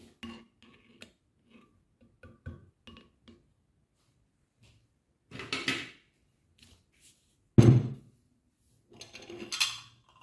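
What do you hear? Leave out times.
Tableware handled on a table: a plate and glass bowl set down and a metal spoon working soft strawberry ice cream, heard as scattered knocks, clinks and scrapes, with paper rustling and quiet gaps between.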